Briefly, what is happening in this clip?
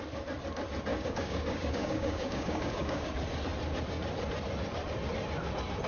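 Steam locomotive whistle.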